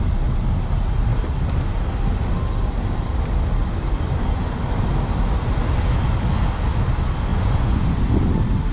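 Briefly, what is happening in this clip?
Car driving along a narrow lane: a steady low rumble of engine and tyre noise.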